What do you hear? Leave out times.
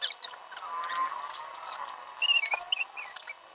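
Makeup tools and containers being handled, giving quiet scattered light clicks and taps.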